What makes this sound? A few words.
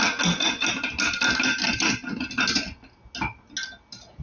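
clicking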